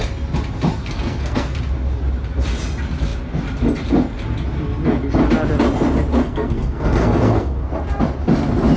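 Passenger train running through a station throat: a steady low rumble of the moving train with irregular sharp clacks as its wheels cross rail joints and points, the clacks coming thicker in the second half.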